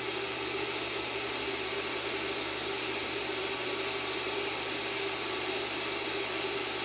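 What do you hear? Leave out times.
DC TIG welding arc from a scratch-start Forney Easy Weld 100 ST, set to 60 amps and run without filler rod.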